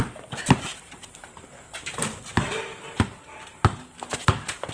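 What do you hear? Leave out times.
Basketball bouncing on a concrete court during one-on-one play.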